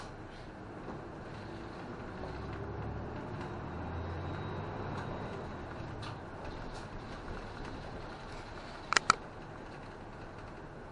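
Inside a Toei city bus under way: engine and road noise, the engine swelling and rising in pitch as the bus pulls away a couple of seconds in. Scattered clicks throughout, and two short sharp beeps in quick succession about nine seconds in.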